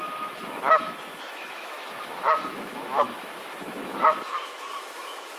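Canada goose honking: three loud honks about a second and a half apart, with a softer honk between the second and third.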